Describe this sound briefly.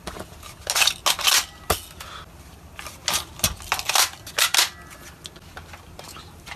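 Spring-powered toy foam-dart blaster, a Glock-style pistol in a carbine kit, fired shot after shot.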